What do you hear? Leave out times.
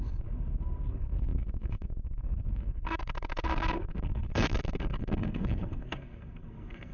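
Vehicle road and engine noise recorded from a dash cam, a steady low rumble.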